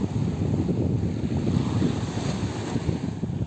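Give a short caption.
Wind buffeting the microphone over choppy sea waves washing against a concrete seawall, with two brief louder washes of surf.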